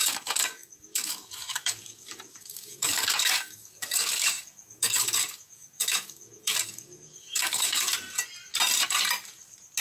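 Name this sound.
hoe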